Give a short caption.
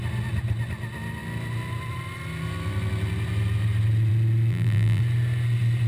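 1965 BTM Cheetah roadster's small-block Chevrolet V8, heard from the cockpit.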